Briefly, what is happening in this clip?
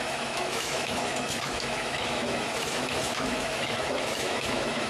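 LAB8501 can labelling machine running, a steady mechanical whir from its conveyor and rotary feed table. Frequent irregular clicks and clinks come from aluminium drink cans knocking together and against the guides as they are fed past the label applicator.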